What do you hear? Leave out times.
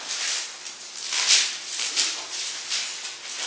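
Bible pages being turned: paper rustling in short hissy bursts.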